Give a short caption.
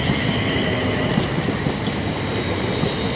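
Two coupled Class 350 Siemens Desiro electric multiple units running past: a steady rumble of wheels on rail with a high-pitched whine held throughout.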